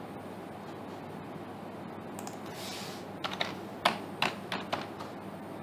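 Typing on a computer keyboard: a quick run of about half a dozen sharp keystrokes.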